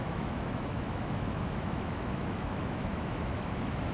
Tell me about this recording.
Ein kalte Wind blähst durch eine Baumgruppe. November 1998